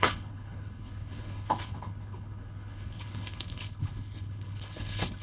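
Hands rummaging through a pile of beaded and chain jewelry on a cloth: a few light clicks of beads and metal knocking together and soft rustling of the cloth, over a steady low hum.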